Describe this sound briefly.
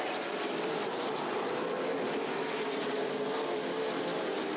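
A field of late model stock cars racing around the oval, their V8 engines a loud, continuous drone whose pitch wavers slightly as the cars circle the track.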